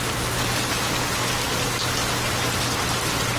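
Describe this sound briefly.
Steady rain falling, a dense even hiss of drops.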